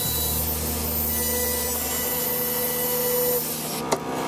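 Angle grinder with a diamond blade cutting a white ceramic wall tile along a curved line: a steady, loud grinding hiss over the motor's whine. About four seconds in the cut eases off, with a sharp click.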